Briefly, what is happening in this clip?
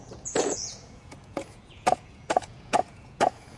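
A blade chopping into a piece of wood, roughing out a wooden spoon blank.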